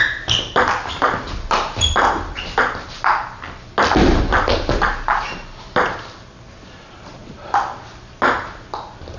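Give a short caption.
Table tennis rally.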